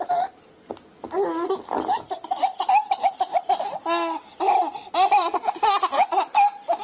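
Baby laughing in a run of short, high-pitched bursts, with a few longer squealing notes.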